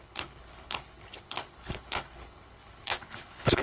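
Trading cards in rigid plastic holders clacking against one another as they are flipped through by hand: about seven or eight short, sharp clicks at irregular intervals.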